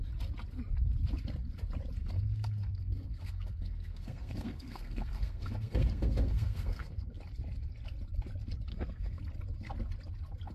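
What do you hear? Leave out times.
Water pouring and trickling from a plastic jerrycan into a heap of sand and gravel, over a steady low rumble.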